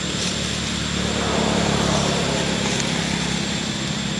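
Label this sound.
vehicle engine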